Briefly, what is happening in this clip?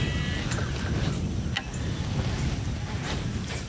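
A fishing cast with a baitcasting rod and reel.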